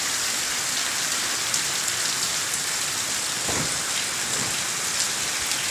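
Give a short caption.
Heavy rain pouring steadily onto wet open ground, with scattered sharper drop ticks close by.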